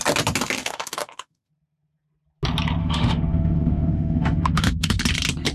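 A car tyre rolling over and crushing a row of plastic whistles: a dense run of cracking and snapping over a low steady engine hum. After a short silence the car's engine runs louder, with more sharp cracks and crunches as the tyre rolls onto a plastic toy.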